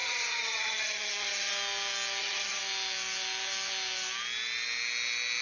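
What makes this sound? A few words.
rotary tool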